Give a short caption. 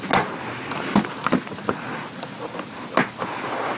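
Small screwdriver tip clicking and scraping against the plastic latches and edge of a Dell Inspiron N5010 laptop keyboard as the latches are pushed in to free it. The clicks are scattered.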